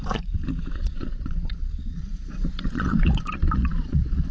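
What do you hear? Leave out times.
Sea water sloshing and splashing against a camera held right at the surface, a constant low rumble with many small irregular splashes and drips.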